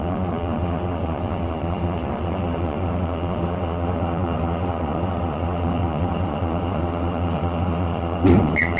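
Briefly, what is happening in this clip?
PESA Gama SU160 diesel locomotive idling while standing, a steady engine hum.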